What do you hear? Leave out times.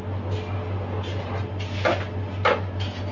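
Irregular clicks and knocks of cake scrapers tapping and scraping against a plastic cream tub and a cake turntable while cream is smoothed onto a cake.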